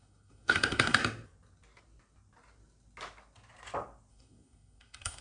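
Plastic keycaps being pressed down onto the Gateron Milky Brown switches of a mechanical keyboard. A quick clatter of clicks comes about half a second in, softer knocks follow in the middle, and another short clatter comes near the end.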